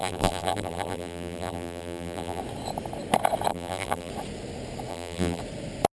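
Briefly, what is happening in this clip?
An action camera being handled on its mount, with frequent knocks and clicks from the housing over a steady low rumble.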